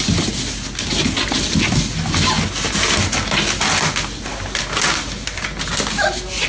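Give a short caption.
Young Entlebucher Mountain Dog puppies, about four weeks old, giving short high squeaks and whimpers.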